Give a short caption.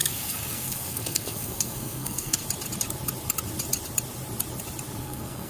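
Bacon, onion and broccoli sizzling in a stainless steel frying pan while being stir-fried with chopsticks. A steady frying hiss runs throughout.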